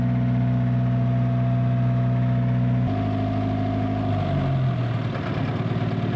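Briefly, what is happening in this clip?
Isuzu diesel generator engine running steadily, a low even drone with a strong fixed pitch.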